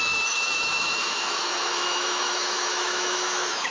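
Parkside Performance PSBSAP 20-Li A1 brushless cordless drill-driver running in reverse to back a 16 cm carpenter's screw out of a hardwood beam. It gives a steady, even motor whine, rising slightly in pitch, that stops just before the end.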